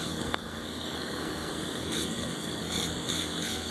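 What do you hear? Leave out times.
Air compressor running steadily for a pneumatic framing nailer.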